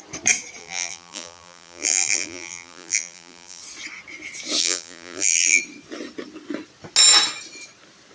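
Scattered small clinks and clicks of handling, like a spoon or dishes being moved, with two louder clatters in the second half.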